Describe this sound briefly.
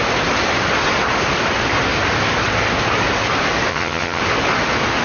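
Steady rain falling on wet ground, fallen leaves and lawn, an even hiss of drops throughout.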